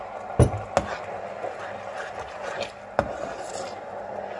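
A plastic ladle stirring coconut-milk curry sauce in a coated frying pan, with three sharp knocks of the ladle against the pan: about half a second in, a second in, and about three seconds in. A steady hiss runs underneath.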